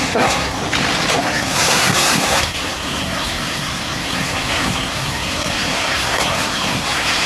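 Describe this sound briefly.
Red chicken sauce (dakgalbi) bubbling and sizzling steadily in a frying pan.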